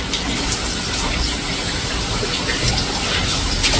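Steady running water from a kitchen tap over a low rumble.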